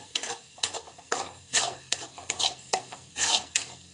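Spatula scraping and stirring egg bhurji around a pan, a quick, uneven run of scraping strokes about two to three a second.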